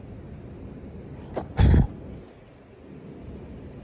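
A single short, sharp snort-like burst of breath close to the microphone about two seconds in, with a fainter one just before it.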